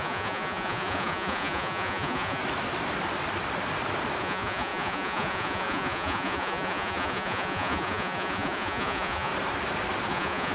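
Shallow rocky river rushing over boulders in small rapids: a steady, even rush of water that starts abruptly after a brief silence at the start.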